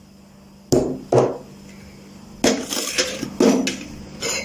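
Glass jars clinking and knocking as they are set down and picked up: a handful of sharp knocks starting about half a second in.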